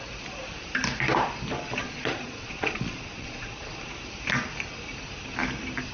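Sharp clinks and taps of small metal parts and tools being handled on a workbench during a transmission valve body rebuild: a quick cluster about a second in, then single taps spaced a second or so apart.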